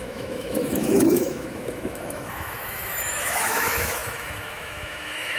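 Off-road electric skateboard rolling over rough ground, a rushing noise that swells and fades twice.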